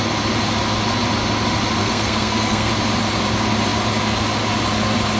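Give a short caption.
A 15" x 54" Leblond Regal Servo Shift engine lathe running steadily under power, a constant mechanical hum carrying several steady tones from its drive.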